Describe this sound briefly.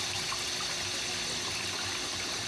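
Water draining out of the open drain plug at the bottom of a pool cartridge filter tank onto the concrete pad, a steady trickle that slowly grows fainter as the tank empties.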